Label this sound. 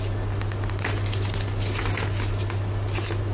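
plastic and paper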